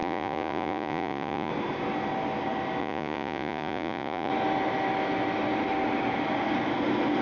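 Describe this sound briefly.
Steady machine hum with a constant high whine over it, from a powered-up Hwacheon Hi-Tech 200A CNC turning center standing under power.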